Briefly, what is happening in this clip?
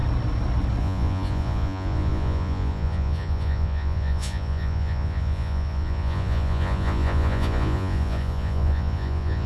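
Dump truck's diesel engine running steadily while its tipper bed is raised to dump a load of soil.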